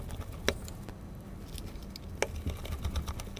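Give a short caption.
Screws being driven back into a lamp's housing with a screwdriver: scattered light clicks and ticks of small parts and the tool being handled.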